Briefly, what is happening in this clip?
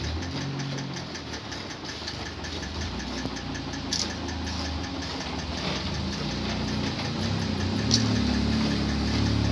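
An engine running steadily with a low, even hum.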